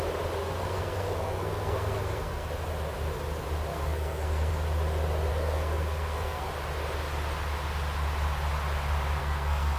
Robert Morris Earthwork/Johnson Pit #30 - Johnson Pit #30
A recording from within Robert Morris' monumental piece of Land Art 'Untitled'/'Johnson Pit #30'.
Created out of a defunct gravel pit, 'Johnson Pit #30' was long situated in the middle of farmland. With encroaching development pollution (both in the traditional sense and as sound pollution) has taken its toll on the work.
Part of a series of field recording in Earthworks/Land art.
Kent, WA, USA